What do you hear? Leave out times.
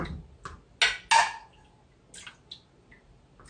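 A metal ladle scooping soy-braised eggs and their braising liquid from a pot into a plastic container: a run of short splashes and drips with light clinks.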